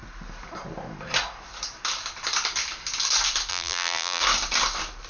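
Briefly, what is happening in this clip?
Trading cards handled.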